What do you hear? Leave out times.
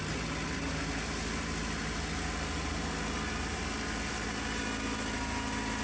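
Kubota B3030 compact tractor's three-cylinder diesel engine running steadily as the tractor comes down steel ramps off a dump trailer.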